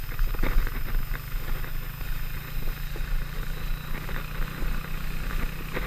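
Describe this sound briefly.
A snowboard towed behind an ATV sliding over packed snow: a steady low rumble from the board on the snow and the ATV's engine ahead, broken by frequent knocks and scrapes as the board jolts over bumps.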